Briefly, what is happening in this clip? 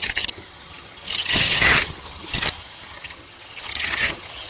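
Vacuum cleaner sucking coins up off a carpet, the coins clattering and rattling up through the hose in repeated bursts over the steady run of the vacuum.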